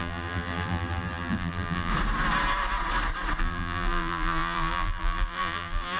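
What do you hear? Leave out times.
KZ-class 125cc two-stroke gearbox kart engine at racing speed, its note climbing again and again and dropping back between climbs as the kart accelerates and changes gear round the lap.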